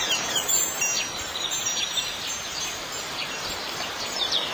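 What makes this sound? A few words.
chimes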